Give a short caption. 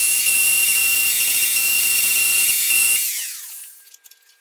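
Angle grinder grinding a steel part clamped in a vise: a high whine over the hiss of the disc on metal. It runs in separate passes.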